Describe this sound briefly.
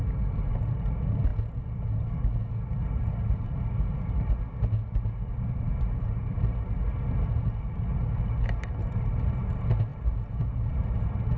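Wind rushing over an action camera's microphone at road-cycling speed, a steady low rumble, with a few faint clicks here and there.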